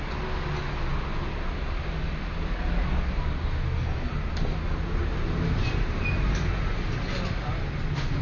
Nong'an St., Taipei City - walking in the Street
walking in the Street, Traffic Sound
Zhongshan District, Taipei City, Taiwan